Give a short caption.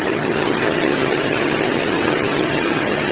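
Steady rushing hiss of heavy rain mixed with a mountain river.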